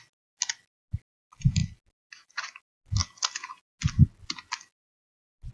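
Keys tapped on a computer keyboard while typing a word: about a dozen separate, irregular keystroke clicks, some in quick pairs, with short silent gaps between them.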